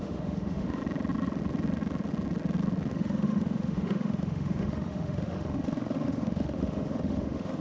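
Steady engine drone of a running vehicle, a dense low rumble with a faint whine above it and no changes in pace.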